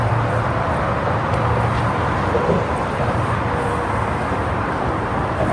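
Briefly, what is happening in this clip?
Steady outdoor background noise from an open playing field, an even rumble and hiss with no distinct events, with a few faint distant calls from players.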